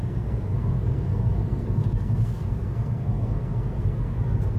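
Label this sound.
car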